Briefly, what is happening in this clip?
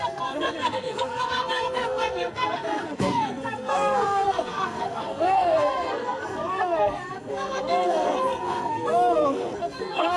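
Several women wailing and crying in grief, overlapping voices in repeated cries that rise and fall in pitch.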